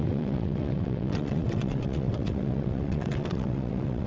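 Wind on the microphone and the wash of surf on a pebble beach, with a series of light, sharp clicks in the middle from a knife slicing a tomato against a leaf.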